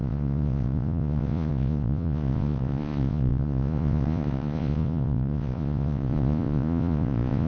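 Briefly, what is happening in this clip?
Outboard engine of a Nitro Z20 bass boat running at a steady pitch under way.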